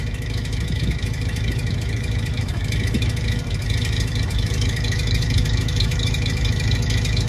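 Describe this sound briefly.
1945 Mack NO 7.5-ton prime mover's gasoline straight-six engine running as the truck drives.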